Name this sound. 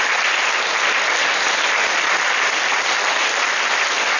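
applause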